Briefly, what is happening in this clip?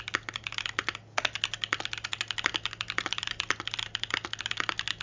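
Fast typing on a Krush65 mechanical keyboard with an aluminium plate in top mount, stock Cheesecake switches and GMK Norse ABS double-shot keycaps. A couple of single key presses come first.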